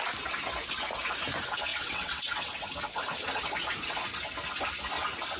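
Steady rush of running water from a small waterfall, with a few light knocks, the first and loudest just after the start.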